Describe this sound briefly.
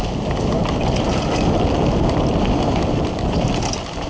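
Wind rushing over an action camera's microphone and mountain bike tyres rolling over a dusty dirt trail during a fast descent.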